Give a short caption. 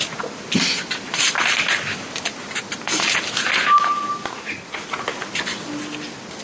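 Scattered clicks, knocks and rustling of people handling a computer and equipment in a courtroom while it is being set up to show a photo.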